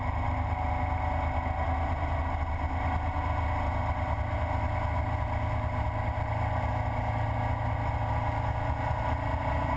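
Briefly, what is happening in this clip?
Ural sidecar motorcycle's flat-twin engine running steadily at cruising speed, mixed with wind and road noise. The engine note drifts only slightly in pitch.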